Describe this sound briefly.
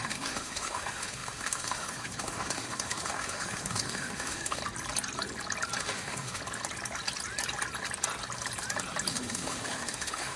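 Running water of a small spring-fed river, a steady rushing hiss with fine crackle and no break.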